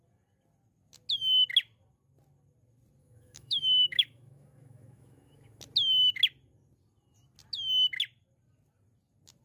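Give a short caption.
Caged prenjak klawu calling loudly and repeatedly.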